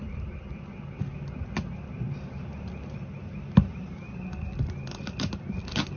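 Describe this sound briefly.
Scissors cutting through packing tape on a cardboard parcel, with tape tearing and the cardboard box being pulled open. Sharp clicks run throughout.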